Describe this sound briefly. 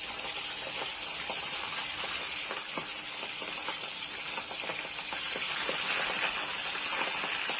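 Hot oil sizzling steadily in a wok as milkfish are deep-fried.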